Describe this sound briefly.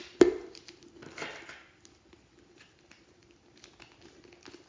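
Rubber spiky puffer-ball toy being handled and cut open with scissors: a few sharp knocks and some crinkling early.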